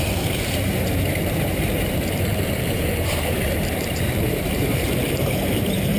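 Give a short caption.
Steady low outdoor rumble with no distinct events: the ambient background of an open plaza.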